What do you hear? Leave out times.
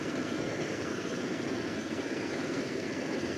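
VST Shakti 130 DI power tiller's single-cylinder diesel engine running steadily while the machine tills soil, with a rapid, even chugging that keeps the same pace throughout.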